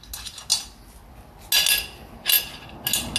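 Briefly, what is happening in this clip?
Irregular metallic clicks and clinks of a hand tool against a motorcycle's alternator cover and stator as the stator is worked loose from the cover.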